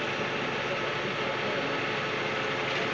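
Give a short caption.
Heavy tow truck's diesel engine idling steadily, with a few short knocks or clanks from the crew working on the recovered minivan.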